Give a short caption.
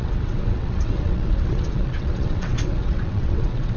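Lastochka electric train running along the line, heard from inside the passenger car: a steady low rumble of wheels on rails with a few faint ticks.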